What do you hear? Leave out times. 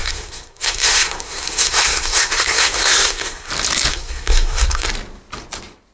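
Foil wrapper of a Panini Donruss basketball hobby pack being torn open and crinkled by hand. The crackling comes in bursts.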